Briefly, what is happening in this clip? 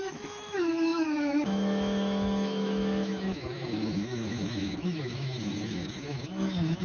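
Electric rotary tool on a flexible shaft whining at high speed, its pitch dipping and recovering again and again as a sanding drum bears on a wooden strip.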